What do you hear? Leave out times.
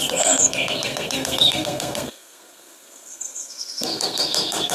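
Birds chirping over a fast, even pulsing.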